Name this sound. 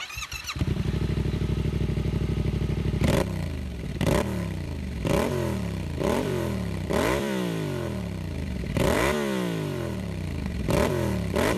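motorcycle exhaust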